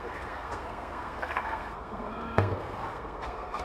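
Steady outdoor background noise with faint voices, and one dull thump about two and a half seconds in.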